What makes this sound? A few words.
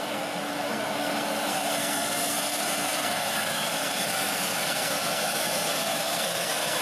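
tractor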